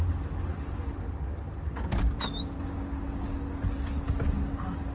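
Car door of a Tofaş Şahin: a sharp click and a short high squeak as the driver's door is opened about two seconds in, then the door slammed shut near the end as the driver gets in.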